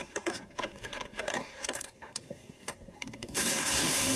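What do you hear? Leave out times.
Short clicks and knocks of hand tools on hardware.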